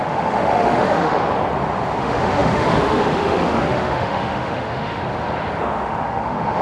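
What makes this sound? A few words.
passing traffic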